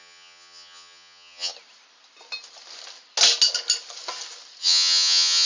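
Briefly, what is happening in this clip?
Metal clinks and knocks of hand tools and brake parts as a new rear brake rotor and caliper bracket are fitted.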